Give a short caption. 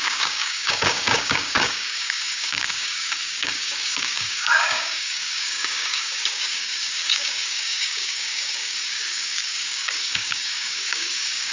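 Clicks and crinkles of a thin plastic food tray as raw shrimp are handled and peeled, over a steady high hiss.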